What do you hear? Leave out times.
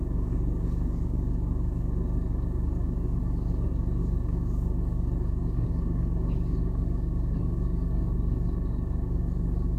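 Steady low rumble of an idling vehicle engine.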